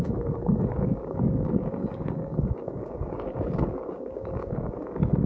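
Onewheel GT S-series electric board climbing a dirt trail: its hub motor gives a steady faint whine over the rumble of the tyre on dirt and wind buffeting the microphone.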